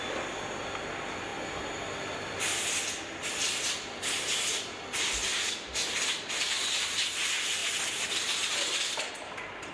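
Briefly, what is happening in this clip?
Factory floor noise.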